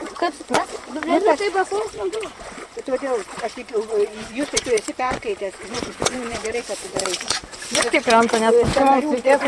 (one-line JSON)
{"title": "cool wade, countryside, Geguzenai, Kaunas district, Lithuania", "date": "2011-06-28 11:13:00", "description": "kids, walk, crossing a brook, Lithuania, Liučiūnai, vaikai, žygis, upelis", "latitude": "55.14", "longitude": "23.54", "altitude": "65", "timezone": "Europe/Vilnius"}